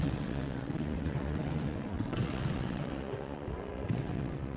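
Volleyballs being struck and bouncing on a sports-hall court, a few sharp thuds, the loudest about four seconds in, echoing in the large hall over a steady background hum.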